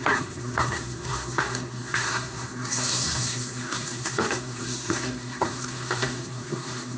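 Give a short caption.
A wooden spoon stirring a thick, wet mix of macaroni, ground beef and tomatoes in a pot, with irregular knocks of the spoon against the pot.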